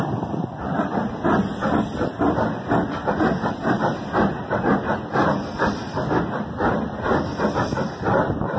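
Two steam locomotives double-heading a train, a tank engine and LMS Black Five 45212, working hard. From about half a second in, a fast, uneven run of exhaust chuffs from the two engines sounds over a steady hiss of steam.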